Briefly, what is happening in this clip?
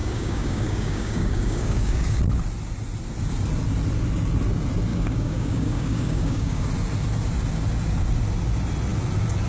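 Steady loud rushing of heavy rain and water pouring onto the road, heard from inside a moving vehicle over the rumble of its engine and tyres.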